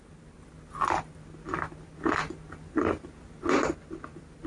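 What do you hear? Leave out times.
Close-miked chewing of a crunchy chocolate-coated snack.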